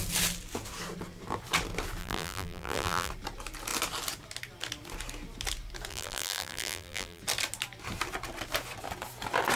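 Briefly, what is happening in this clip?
Plastic shrink wrap being slit, torn and peeled off sealed trading-card boxes, crinkling and tearing in irregular bursts.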